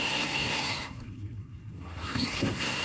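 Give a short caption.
Redcat Gen8 Scout II RC crawler's electric motor and gears whining, the pitch rising and falling as the throttle comes on and off, over the hiss of running creek water. The sound drops out briefly several times.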